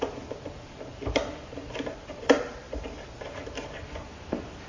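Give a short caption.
Irregular metal clicks and ticks of a hex key turning the head screws of an Infaco F3015 electric pruning shear, about a dozen in all.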